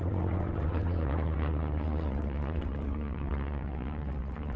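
Twin piston engines of a propeller aircraft passing low overhead, a loud steady drone.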